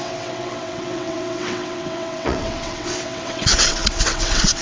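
A steady machine hum with a couple of pitched tones underneath. A little past halfway, loud irregular knocks and rubbing start as the camera is picked up and handled, with its lens covered.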